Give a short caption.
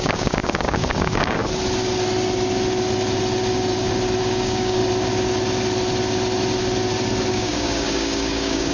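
Bass boat's outboard motor running.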